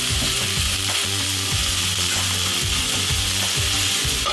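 Sliced bell peppers, red onion, fennel and garlic sizzling steadily in a hot oiled pan. Near the end come a couple of sharp clicks as metal tongs toss the vegetables.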